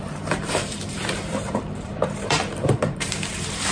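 Rustling and crinkling of a cardboard box and plastic bubble wrap being opened and handled as a blender is unpacked, with a few sharper crackles about two and a half and three seconds in.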